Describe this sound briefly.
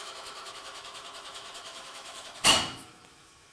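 Supertatramat automatic washing machine humming steadily.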